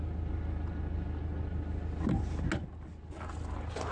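Cargo-floor storage lid in an SUV's boot being lowered and shut: a thump a little over two seconds in, then a sharper knock a moment later, over a steady low hum.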